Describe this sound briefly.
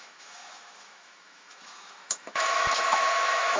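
High-speed rotary tool with an abrasive disc grinding the ends of square metal tubing: a high whine whose pitch repeatedly dips and recovers as the disc bites the metal, in two spells with a pause between.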